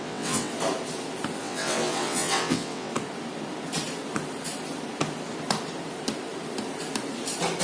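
Laptop keys clicking irregularly as a baby's hands tap and press the keyboard, a scatter of short clicks with small pauses between them.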